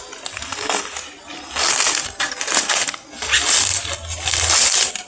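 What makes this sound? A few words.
footsteps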